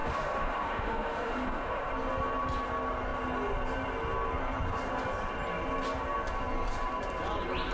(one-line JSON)
{"title": ":jaramanah: :church bells from the tape: - twentynine", "date": "2008-10-14 10:06:00", "latitude": "33.50", "longitude": "36.33", "altitude": "677", "timezone": "Asia/Damascus"}